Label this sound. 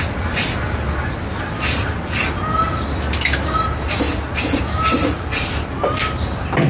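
spray can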